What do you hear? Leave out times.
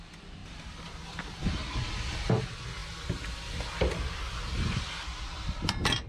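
Split firewood logs knocking and clunking against the steel footplate of a steam traction engine as they are handled, several separate knocks over a steady low rumble.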